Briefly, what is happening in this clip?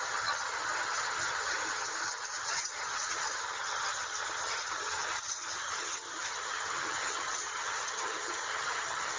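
A mountain river rushing over rocks and rapids.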